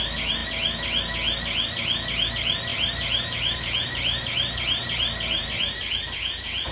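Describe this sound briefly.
Heavy earth-moving machine's diesel engine running steadily with a low rumble.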